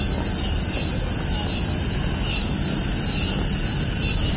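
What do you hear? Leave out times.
Chorus of insects.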